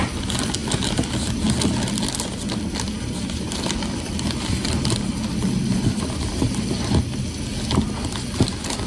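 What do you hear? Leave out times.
Close-miked eating of mashed potatoes: soft, wet chewing and mouth sounds over a steady low hum.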